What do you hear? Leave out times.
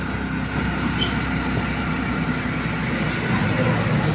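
Motor tricycle running on the road, heard from inside its covered sidecar.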